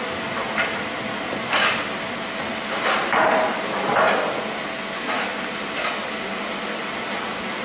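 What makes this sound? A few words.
steam locomotive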